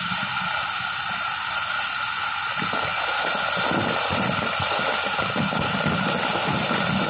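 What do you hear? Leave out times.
TNT Fireworks 'Pinata Buster' ground fountain firework burning, spraying sparks with a steady hiss.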